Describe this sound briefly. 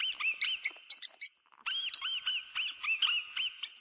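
Mouse squeaking.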